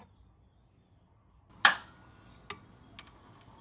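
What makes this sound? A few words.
socket wrench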